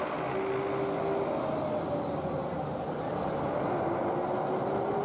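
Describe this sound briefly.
Street traffic of heritage buses.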